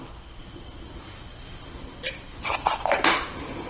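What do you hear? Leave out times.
Small kitchen handling sounds as ingredients go into a Blendtec blender jar.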